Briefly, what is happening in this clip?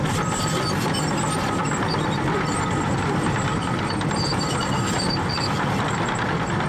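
Cat D6T crawler bulldozer working: its diesel engine running steadily under load, with the clank and squeal of its steel tracks as the blade pushes soil.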